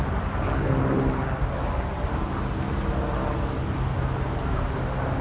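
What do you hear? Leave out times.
Outdoor ambience: a steady low mechanical hum, with a few short high chirps over it.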